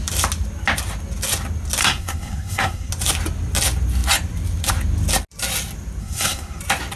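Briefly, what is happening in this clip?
Kitchen knife chopping spring onion on a plastic cutting board.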